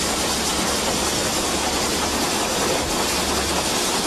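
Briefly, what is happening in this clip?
Swiss Federal Railways steam locomotive running at speed.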